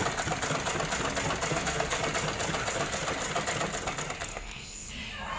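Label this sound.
sewing machine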